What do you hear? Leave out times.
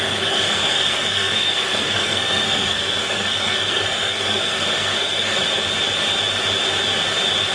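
FEIN KBM 50 Auto magnetic core drill running steadily under load as its 50 mm annular cutter bores through steel under automatic stepper-motor feed. It gives a constant high whine.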